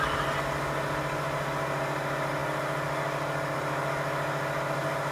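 A motorboat's engine running steadily at speed, a constant hum, over the rushing noise of its churning wake.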